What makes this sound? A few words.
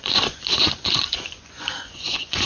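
handling noise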